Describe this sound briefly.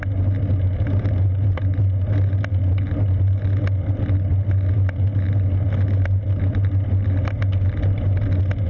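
Steady low rumble of a bicycle rolling over a paved path, the tyre noise and frame vibration carried straight into the seat-post-mounted camera.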